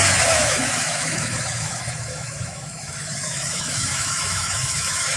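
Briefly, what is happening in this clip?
Kia Rio's engine running with the hood open.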